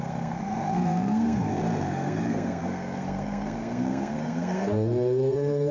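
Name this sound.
car engine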